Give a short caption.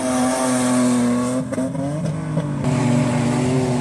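Several dirt-track saloon race cars running hard, engines revving up and easing off with rising and falling pitch as the cars lap and pass close by.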